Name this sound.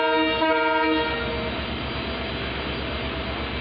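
train horn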